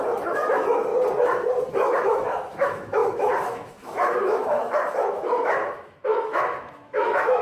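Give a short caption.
Shelter dogs in kennels barking, several at once, the barks overlapping almost without a break, with a couple of brief lulls.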